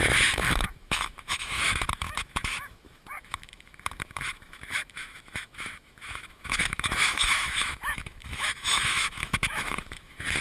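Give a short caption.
Wind buffeting and movement noise on a small action camera's microphone as it moves over snow, an uneven rushing with scattered knocks, loudest in two spells.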